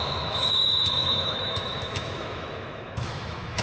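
A referee's whistle blown in one long, steady, high-pitched blast of about two and a half seconds over gym crowd noise, followed by a sharp thump near the end.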